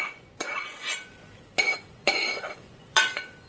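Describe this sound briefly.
Metal spoon scraping and knocking against the inside of a saucepan as syrupy candied orange peel cubes are scooped out. About seven sharp clinks come at irregular intervals, a few of them ringing briefly.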